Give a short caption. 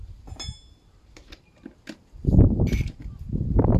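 Metal clinks and knocks as a front strut, coil spring, spring compressors and top mount are handled and fitted together.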